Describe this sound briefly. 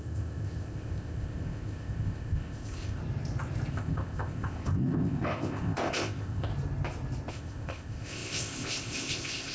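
Kitchen work sounds.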